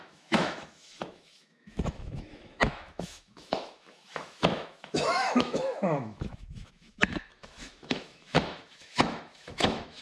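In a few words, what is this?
laminate flooring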